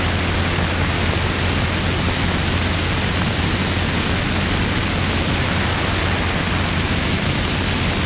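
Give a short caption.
Robinson R22 helicopter in steady flight: a constant low engine and rotor hum under a loud, even rushing noise of the airflow over the microphone.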